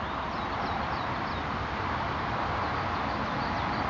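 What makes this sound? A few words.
ambient noise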